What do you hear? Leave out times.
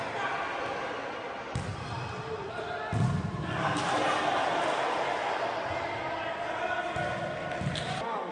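Futsal match in an echoing indoor sports hall: players shouting to each other, with the ball thudding and being kicked on the hard court floor.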